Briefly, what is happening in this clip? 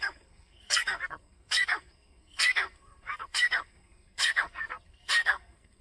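Grey francolin calling.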